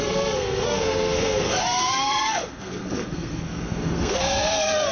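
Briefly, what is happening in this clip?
FPV quadcopter's brushless motors whining, the pitch climbing and sinking with the throttle.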